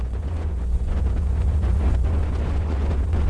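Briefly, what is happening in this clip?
Mokai jet-drive motorized kayak's engine running steadily at cruising speed, a constant low hum, over the rush of water and wind noise on the microphone.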